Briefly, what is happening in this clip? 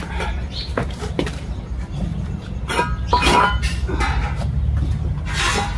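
Stainless steel plates, bowls and serving spoons clinking and clattering as food is served out, in scattered knocks.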